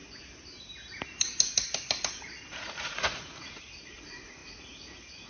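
Insects chirping in a steady, evenly pulsing rhythm. About a second in comes a quick run of about seven sharp clicks, and a short rustle follows a second later.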